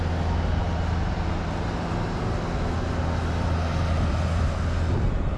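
A steady low engine rumble with a broad rushing noise over it, unchanging throughout and dipping slightly near the end.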